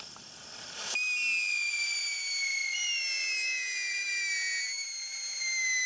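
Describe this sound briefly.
Whistling spark-fountain firework.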